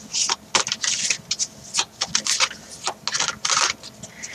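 A deck of tarot cards being shuffled by hand: a quiet string of short, irregular card flicks and taps.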